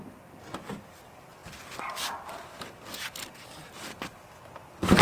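Pry bar clicking and scraping against the 7.3 Powerstroke oil cooler as its end piece is pried at the tabs, a few light metal clicks, then one short loud sound near the end.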